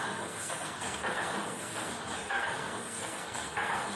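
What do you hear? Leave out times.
Offset printing press machinery running.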